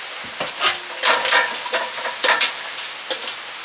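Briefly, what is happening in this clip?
Irregular clicks, knocks and clanks of a worker climbing onto an aluminium extension ladder, with boots on the rungs and metal knocking against the wooden wall framing, over a faint steady hiss.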